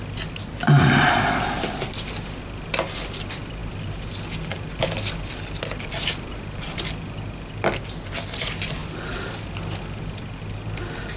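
Paper-craft handling: light rustles, taps and clicks as die-cut cardstock circles are picked up, handled and set down on a card panel, with a louder knock and rustle about half a second in.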